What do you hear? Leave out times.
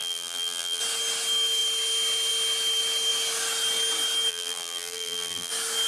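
HoLIFE 14.8-volt cordless handheld vacuum cleaner running with a steady high whine as its nozzle works over car upholstery and carpet.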